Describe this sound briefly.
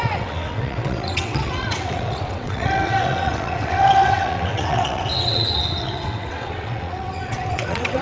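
Basketball game on a hardwood gym floor: a ball bouncing as it is dribbled, and many short sneaker squeaks as players cut and stop. Background voices echo in the large gym.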